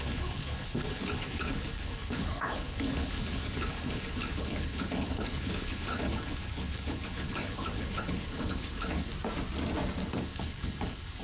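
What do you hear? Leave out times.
Minced garlic sizzling in butter and oil in a metal wok, stirred with a wooden spatula that scrapes and knocks against the pan at irregular moments.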